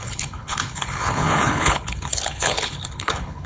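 Blue painter's tape being peeled off watercolor paper: a series of soft, quick crackling rips, with a longer steady peel in the middle.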